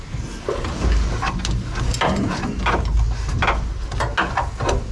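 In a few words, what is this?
hand tools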